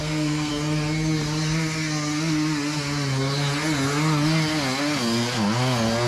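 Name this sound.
dirt bike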